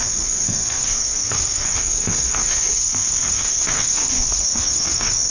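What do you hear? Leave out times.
Summer cicada chorus: a loud, steady, high-pitched buzz that never breaks, with faint scattered knocks underneath.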